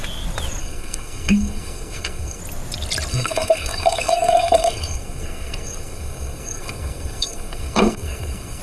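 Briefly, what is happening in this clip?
Liquid pouring and trickling, with scattered sharp clicks and knocks.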